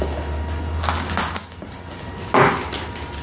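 Scissors snipping the plastic shrink-wrap on a cardboard board-game box, with a few short scrapes of plastic, then one louder clack about two and a half seconds in as the scissors are put down on the table.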